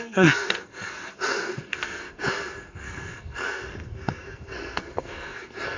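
Hard, fast breathing of a hiker climbing steep stone steps, about two to three breaths a second.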